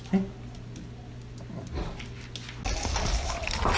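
A short pitched yelp about a third of a second in. From about three seconds in, an Alaskan malamute chews and licks scraps off paving stones, with irregular crunches and wet clicks close to the microphone.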